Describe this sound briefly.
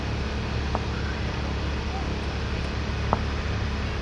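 Open-field ambience.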